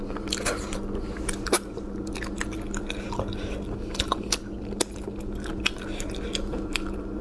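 Close-miked chewing and biting of spicy braised shellfish: many quick wet mouth clicks and smacks as the meat is bitten and worked. A steady low hum runs behind.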